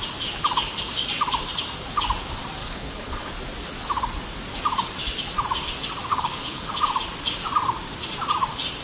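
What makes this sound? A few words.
birds and insects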